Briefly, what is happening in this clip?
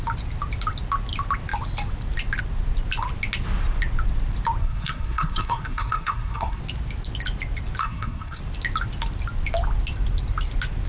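Water dripping into the stone basin of a Shinto shrine's temizuya (purification fountain).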